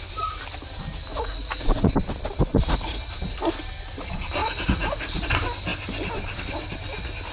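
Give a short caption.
Newborn Australian Shepherd puppies nursing, making small suckling and squeaking sounds.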